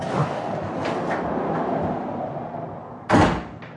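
Street-entry door swinging shut with one loud thud a little over three seconds in. It cuts off the steady background hiss of street noise coming through the open doorway, so it is much quieter afterwards.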